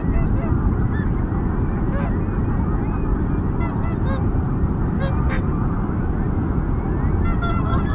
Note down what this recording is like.
pink-footed geese soundscape ... leaving roost ... SASS on tripod ... bird calls from ... whooper swan ... curlew ... dunnock ... mallard ... wren ... rook ... crow ... robin ... blackbird ... wigeon ... reed bunting ... pheasant ... bar-tailed godwit ... oystercatcher ... greylag geese ... turnstone ... rock pipit ... black-headed gull ... ringed plover ... first group leave at 5:10 ish ... background noise ... a particularly raging sea ... the sound of the birds described by some one as a 'wild exhilarating clangour' ...